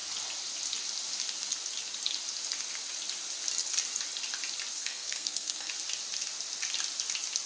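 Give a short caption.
Folded wheat-dough sweets deep-frying in hot oil over a low flame: a steady sizzle with many fine crackles.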